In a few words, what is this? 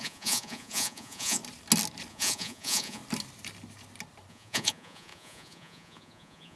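ratchet wrench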